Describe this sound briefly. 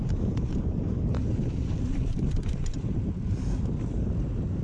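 Kona Honzo ST hardtail mountain bike riding dirt singletrack, with heavy wind rumble on the GoPro's microphone.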